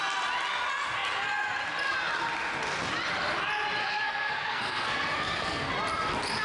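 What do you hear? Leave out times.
A handball bouncing on a sports-hall floor during play, with players' voices calling out over it, in the echo of a large hall.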